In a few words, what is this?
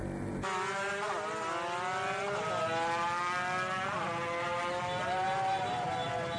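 motorcycle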